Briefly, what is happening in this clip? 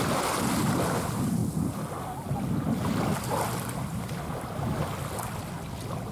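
The jet engines of a departing Airbus A320-216 (CFM56 turbofans) climbing away overhead.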